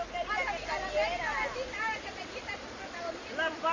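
Mostly speech: voices talking, with a faint steady rush of river water behind them.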